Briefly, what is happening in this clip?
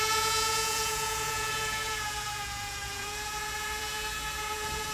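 RC Z-2 bicopter flying close by: its two electric motors and propellers give a steady pitched whine with several overtones.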